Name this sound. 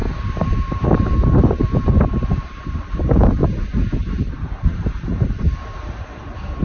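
wind noise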